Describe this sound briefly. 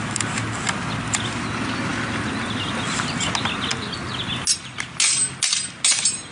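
Steel training longswords clashing in a sparring exchange: a few scattered blade strikes early on.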